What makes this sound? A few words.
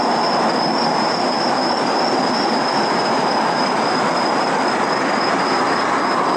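crickets, jet engine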